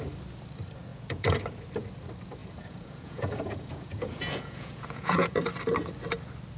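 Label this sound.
hand tools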